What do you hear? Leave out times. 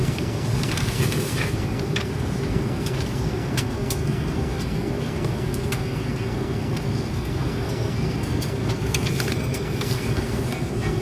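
Cabin noise inside an Airbus A330-300 taxiing: a steady low rumble from its Rolls-Royce Trent 700 engines at taxi power and the aircraft rolling along the taxiway. A few faint clicks and knocks come through the cabin now and then.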